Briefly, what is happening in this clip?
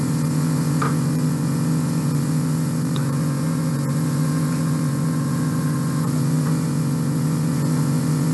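Steady electrical hum with a ladder of overtones on an old home-video tape's sound track, unchanged through the scene changes, with a few faint clicks.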